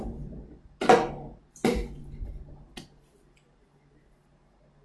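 Four sharp knocks about a second apart, the middle two loudest, followed by a faint steady low hum.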